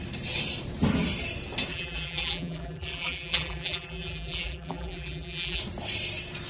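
A plate scraping and patting crumbly sohan halwa in a plastic-lined metal tray: a quick run of short scraping, rustling strokes with a few sharp knocks.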